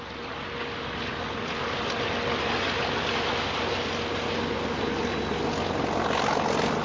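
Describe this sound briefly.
English Electric Class 37 diesel locomotive approaching with a train of coaches, its engine growing louder.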